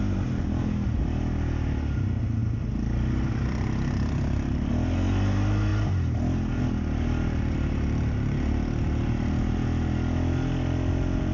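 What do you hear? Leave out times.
Off-road vehicle engine running on the trail, its pitch rising and falling as the throttle is worked.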